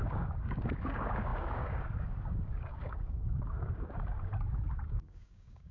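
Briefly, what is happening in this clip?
Canoe paddling in strong wind.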